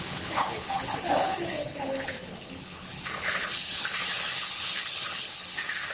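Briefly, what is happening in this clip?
Pig trotters frying in a large iron wok, a loud steady sizzle as they are stirred with a ladle.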